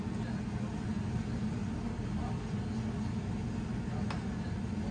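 A steady low kitchen hum, with a faint tap of a ladle against a stainless-steel soup pot about four seconds in.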